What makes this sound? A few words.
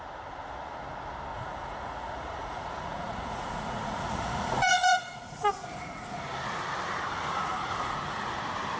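freight train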